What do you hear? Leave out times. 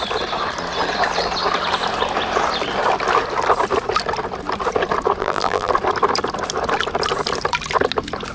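Muddy water sloshing and splashing in a plastic basin as a hand swishes and scrubs a toy under the surface.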